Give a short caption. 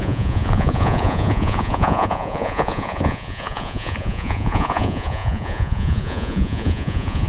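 Wind rushing and buffeting over the microphone of a camera riding along on a downhill mountain bike descent, with scattered knocks and rattles from the bike over rough trail.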